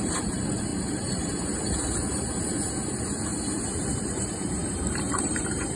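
Strange, scream-like noise from a ThinkPad laptop's speakers, a faint steady hiss with a high edge, while the machine is overloaded with CPU and disk near 100% and the video-editing app hangs. It is a glitching audio output, not the fan: it goes away when the sound is muted.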